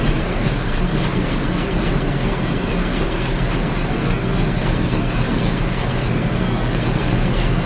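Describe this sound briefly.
Paintbrush bristles scrubbing back and forth over a model kit's surface in quick, repeated scratchy strokes, brushing off excess oil wash. A steady low hum runs underneath.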